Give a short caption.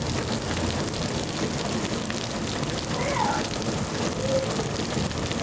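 Heavy downpour falling on a lawn, garden soil and a concrete step: a dense, steady hiss of rain.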